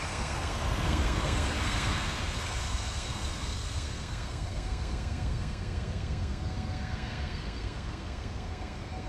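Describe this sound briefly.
Jet aircraft engines spooling up for takeoff.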